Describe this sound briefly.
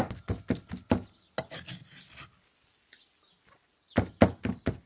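Meat cleaver chopping ground meat on a wooden chopping board.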